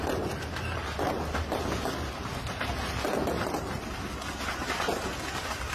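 Fireworks from a burning fireworks shop going off: irregular pops and bangs over a steady rushing noise.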